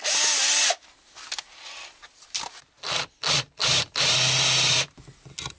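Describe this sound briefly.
Hand wood-carving gouge and chisel cutting into a wooden block: a run of short scraping cuts and snapping chips.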